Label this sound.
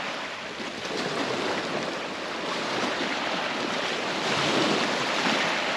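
waves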